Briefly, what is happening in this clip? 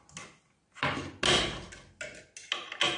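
Screwdriver work on a small DIY CNC axis, turning screws into 3D-printed plastic carriage parts. It is heard as scattered scrapes and clicks.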